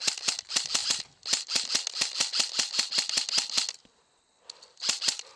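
Airsoft gun firing rapid bursts of sharp clicks, about nine shots a second: a one-second burst, then a longer burst of about two and a half seconds, and a brief burst near the end.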